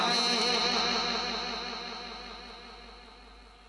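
The end of a sung naat phrase: a held, wavering vocal note that fades away slowly, as through an echo tail, with a thin steady high tone beneath it.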